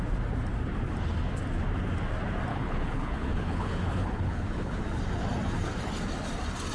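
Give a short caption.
Steady city street traffic noise, a low rumble of cars and engines with no single event standing out.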